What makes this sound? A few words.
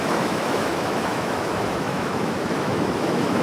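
ocean waves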